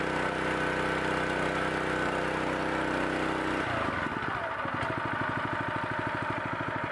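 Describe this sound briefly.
Small Honda GX engine on a log splitter running steadily.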